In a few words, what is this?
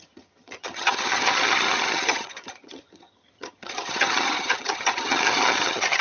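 sewing machine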